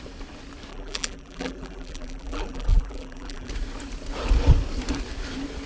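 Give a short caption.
Niner EMD 9 hardtail mountain bike rolling fast over a dirt singletrack.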